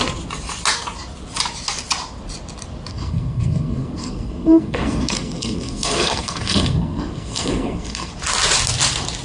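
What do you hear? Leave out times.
Clear plastic packaging crinkling as it is handled, mixed with the tearing rustle of a paper sticky label being peeled and handled. It comes in irregular rustles and sharp clicks.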